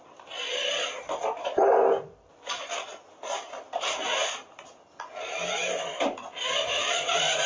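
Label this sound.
RC toy car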